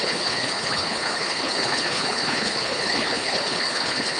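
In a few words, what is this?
insects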